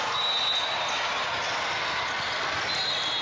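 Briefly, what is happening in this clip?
Volleyball rally in a large, echoing hall full of courts: sharp thuds of the ball being hit and bouncing. Under them runs a steady din of voices and brief high squeaks from play all around.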